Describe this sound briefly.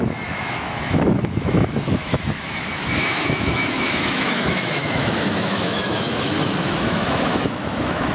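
Twin-engine jet airliner on final approach, landing gear down, passing low overhead.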